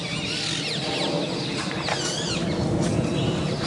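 Several birds chirping and calling over one another, short rising and falling calls, over a steady low rumble of outdoor background noise.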